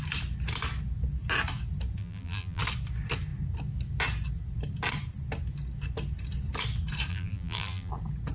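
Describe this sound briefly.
A knife edge is stropped on a KME guided sharpener with a CBN-loaded kangaroo-leather strop.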